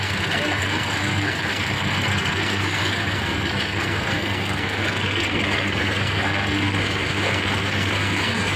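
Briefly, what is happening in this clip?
Mahindra Arjun tractor's diesel engine running steadily, a low even hum with no change in pitch.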